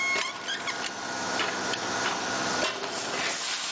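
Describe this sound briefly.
Automatic packaging machine running: a steady mechanical hum overlaid with fast, irregular clicking and knocking from its moving parts.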